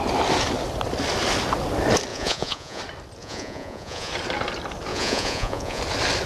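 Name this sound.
footsteps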